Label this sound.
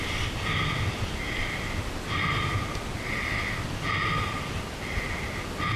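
breathing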